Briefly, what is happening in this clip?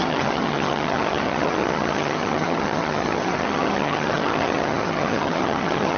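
Steady rush of flowing river water.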